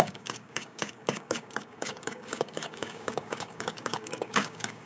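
A spoon stirring thick grated-cassava batter in a plastic bowl, knocking and scraping against the bowl in many quick, irregular clicks.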